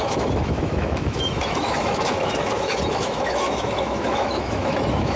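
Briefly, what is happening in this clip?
Shantui crawler bulldozer at work pushing stone: its diesel engine runs steadily under load, with frequent clanks and knocks from the steel tracks and the rock.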